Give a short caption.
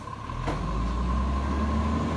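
Iveco Acco side-loader garbage truck's diesel engine revving as it pulls along.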